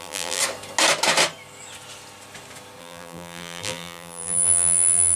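A few metallic clicks and knocks from handling the lathe's toolpost and controls, then the small metal lathe's motor starts about four seconds in and runs up to a steady speed with a high whine, spinning the chuck for screw cutting a 16 TPI thread.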